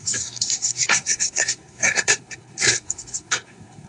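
A trading card being slid into a clear rigid plastic holder: crisp plastic-and-card rustling with a quick string of clicks, two sharper snaps about a second in and near the three-second mark.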